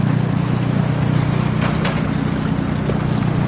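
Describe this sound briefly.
River water rushing past a stone bridge abutment.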